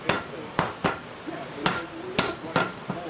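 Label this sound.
knocking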